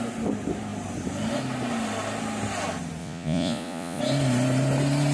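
A small off-road 4x4's engine revving up and down as it tries to climb a steep muddy slope. About three seconds in, the revs rise sharply and are held high, the loudest part, before dropping near the end.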